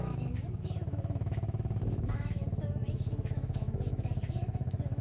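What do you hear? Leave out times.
Sport quad (ATV) engine revving hard, rising and falling as the rider pulls a wheelie.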